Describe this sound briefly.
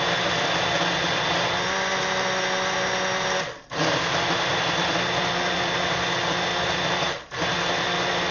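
Personal blender motor running at full speed, blending a smoothie of banana, cherries, coconut and sparkling water.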